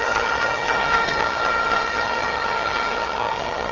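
Ballpark crowd background noise with steady sustained tones held over it and a few faint clicks.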